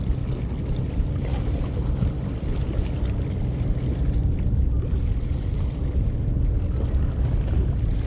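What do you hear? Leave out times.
Wind buffeting the microphone and small waves washing against the rocks of a jetty, with a steady low hum underneath and a few louder washes of water.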